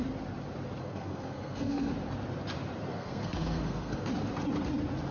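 A few sharp slaps of gloved punches landing in boxing sparring, the loudest about three and a half seconds in, over a steady background noise.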